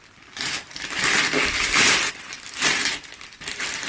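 Plastic courier mailer bag crinkling in irregular bursts as it is opened and handled, with the sharpest crackle about two seconds in.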